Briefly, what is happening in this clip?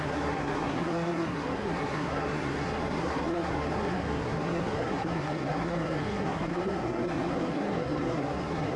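MLW MX627 diesel-electric locomotive's V12 ALCo 251 engine idling with a steady low drone, while a diesel railcar set pulls slowly away.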